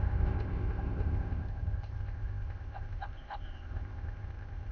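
A vehicle engine running steadily, its pitch stepping down slightly about one and a half seconds in. From about three seconds in, a few short, high chirping calls come in quick succession over it.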